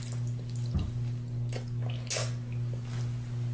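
Wet mouth sounds of eating oxtails by hand: a few short, sharp smacks and sucks about a second and a half apart. Under them runs the steady hum of an electric fan.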